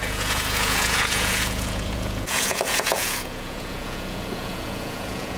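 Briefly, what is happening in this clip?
A car tyre rolls slowly over hard plastic toy fruit, crackling with many sharp snaps and cracks.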